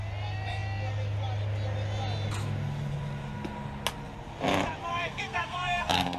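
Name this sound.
softball bat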